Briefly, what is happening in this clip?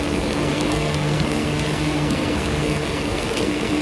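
Rolling noise of a bicycle ride on asphalt: a steady hiss of wind and tyre noise, with a steady low hum that drops out and returns a few times and a few faint clicks.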